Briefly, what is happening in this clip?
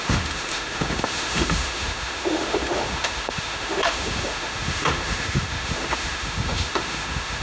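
Wind noise on the microphone while an anchor rope is hauled taut by hand on a catamaran deck.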